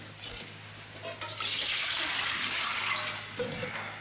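Water splashing in an enamel washbasin for about two seconds as a man washes his face and hands, with a sharp knock just before and another near the end.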